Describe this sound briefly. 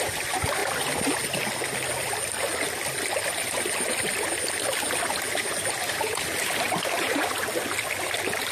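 Steady rushing outdoor noise, like wind or moving water, with scattered light knocks and clicks and a thin, steady high-pitched tone throughout.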